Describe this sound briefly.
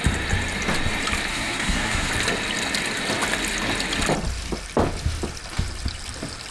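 Bathroom tap running into a sink while hands are rubbed under the stream.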